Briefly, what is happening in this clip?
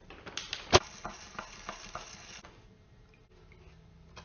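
Glass stirring rod clinking and scraping against the inside of a glass beaker as coarse salt crystals are stirred into water.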